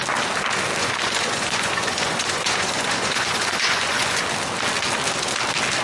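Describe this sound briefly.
A fully involved wood-frame house fire crackling and popping: a steady rushing noise dotted with sharp snaps.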